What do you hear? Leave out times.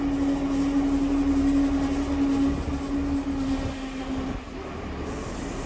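ÖBB class 5047 diesel railcar running into the station and slowing past alongside the platform, its engine and wheels rumbling steadily.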